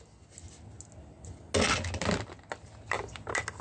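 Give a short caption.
Plastic toiletry bottles being handled and set down one by one into a clear plastic tub: about ten sharp clacks and knocks at irregular intervals, with softer rustling and tapping between, over a faint low hum.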